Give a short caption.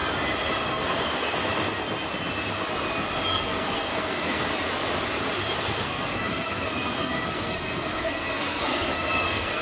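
Freight cars of a double-stack container train rolling past at speed, with an auto-rack train passing on the far track: a steady, loud noise of steel wheels on rail, with several high squealing tones from the wheels held over it.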